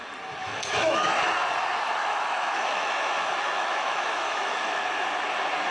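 A single sharp slap played over the arena speakers about a second in, with echo. At once an arena crowd reacts loudly, and the noise holds steady.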